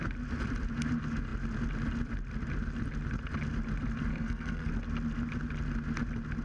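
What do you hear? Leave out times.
Snowmobile engine running at speed across the ice.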